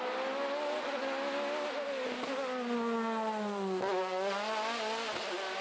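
Naturally aspirated V8 of an ex-works Opel Astra DTM race car driven hard as it passes close by, the engine note climbing and falling several times.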